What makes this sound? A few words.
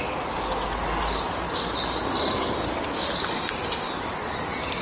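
birds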